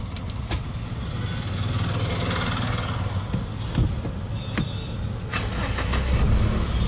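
Mahindra Scorpio engine running after being started on its original key. There is a sharp click about three and a half seconds in, and the engine grows louder over the last two seconds.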